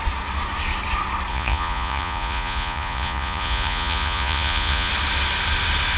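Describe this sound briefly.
Go-kart engine running at speed, heard onboard from the driver's seat: a fairly steady engine note over a heavy low rumble.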